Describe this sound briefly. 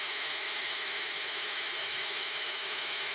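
Belt grinder running steadily while a steel push-dagger blade, clamped in a bevel jig, is ground against the belt: a continuous hissing rasp of steel on the abrasive belt over a steady motor and belt whine.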